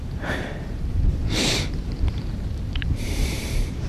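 A man breathing and sniffing through his nose close to the microphone: a faint breath early, a sharp sniff about one and a half seconds in, and a longer sniff near the end, with a tiny click just before it.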